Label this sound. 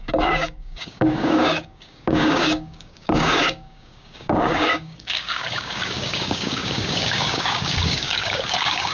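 engine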